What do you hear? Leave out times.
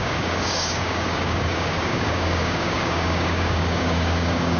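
Water pouring over a lowhead dam and churning in the pool below: a loud, even rush.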